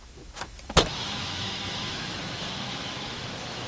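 A car door unlatching with a sharp click about half a second in, then a Ford sedan's engine idling steadily.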